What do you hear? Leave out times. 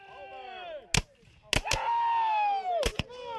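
Scattered black-powder musket shots firing blanks, about half a dozen sharp cracks at uneven intervals, with several men yelling long falling cries between the shots.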